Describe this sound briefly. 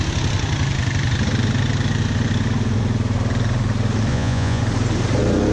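Honda ATV's single-cylinder engine running steadily at low throttle close to the microphone.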